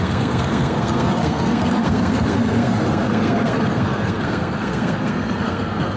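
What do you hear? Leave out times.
0 gauge model diesel locomotives and goods wagons running along the layout's track.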